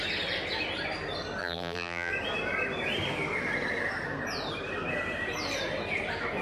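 Several caged white-rumped shamas (murai batu) singing at once in a dense, loud chorus of overlapping whistles and chirps. Sharp high calls that sweep downward cut through several times in the second half.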